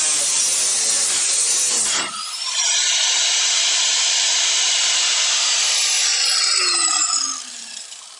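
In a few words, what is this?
grinder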